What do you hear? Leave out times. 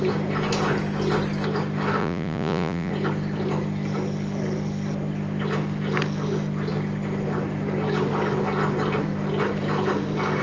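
Aquarium pump running with a steady low hum, water trickling and bubbling over it with small irregular ticks.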